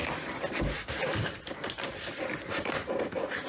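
Corrugated cardboard shipping box being handled: a few irregular knocks and scrapes of cardboard, with a dull thump about half a second in.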